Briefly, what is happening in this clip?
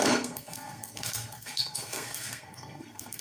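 Metal ladle stirring and scraping melting ghee in a metal pot: scattered clinks and scrapes.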